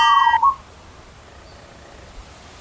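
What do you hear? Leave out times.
Zebra dove (perkutut) cooing.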